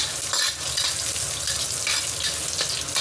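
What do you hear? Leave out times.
Metal spatula scraping and knocking against a wok while pork and garlic scapes sizzle in hot oil, being stir-fried.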